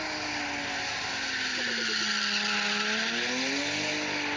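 A drift car sliding sideways through a corner with its engine held high in the revs. The engine pitch dips about two seconds in and climbs again near the end, over continuous screeching of spinning, smoking rear tires.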